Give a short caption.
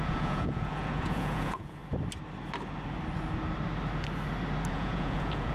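2004 GMC C5500 shuttle bus's Duramax V8 turbodiesel idling steadily, with a few light knocks on top.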